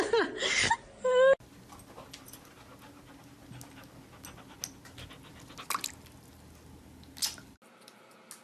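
A cat's drawn-out meows, sliding up and down in pitch, that break off after about a second and a half; then soft scattered clicks and taps.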